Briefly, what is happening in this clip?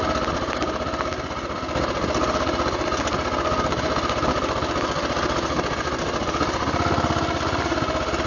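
Royal Enfield single-cylinder motorcycle engine running under way, with wind noise on the microphone.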